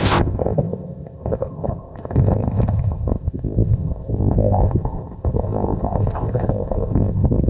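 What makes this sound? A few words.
water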